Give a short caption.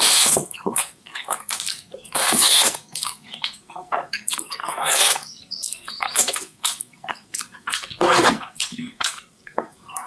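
Close-miked eating of chilli oil noodles: irregular chewing and mouth clicks.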